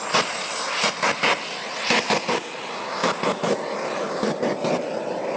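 Jet engine of a jet-powered porta potty running at full power: a loud, continuous roar with a steady high whine, broken by irregular sharp crackles.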